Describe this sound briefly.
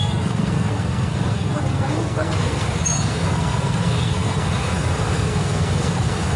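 Busy market street ambience: a steady low rumble of traffic under passersby's voices.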